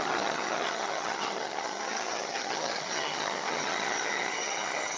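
Busy street traffic: auto-rickshaw engines running among other vehicles in a dense, steady din. About three and a half seconds in, a thin, high steady tone joins it.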